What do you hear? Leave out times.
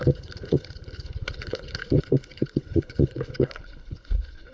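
Muffled water noise through a camera in an underwater housing.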